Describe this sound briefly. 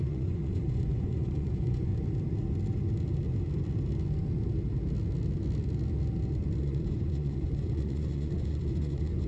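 Airliner cabin noise as the jet rolls slowly along the ground: a loud, steady low rumble of the wing-mounted jet engines and airframe, with no rise in thrust.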